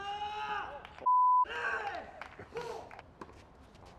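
A man's drawn-out cheering shout, then a steady single-pitch censor bleep that blanks out a word about a second and a quarter in, followed by more shouting and a few sharp clicks.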